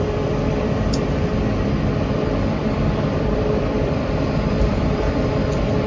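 Steady hum of a Northern multiple-unit train standing at the platform, with a faint constant tone over a low rumble.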